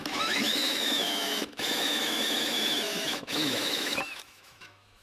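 Power drill running a step drill bit through a sheet-metal dashboard panel, widening the steering-column hole. The motor's whine rises, then holds at a steady high pitch with two brief breaks, and stops a little past three and a half seconds in.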